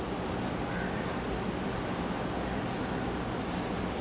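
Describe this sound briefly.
Steady, even hiss of background noise, loud and unchanging, with no distinct events.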